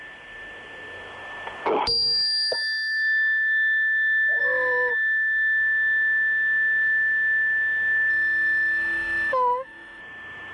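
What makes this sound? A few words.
chime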